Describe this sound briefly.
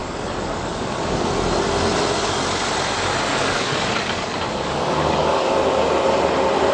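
Truck air horns blowing: many short, rapid blasts.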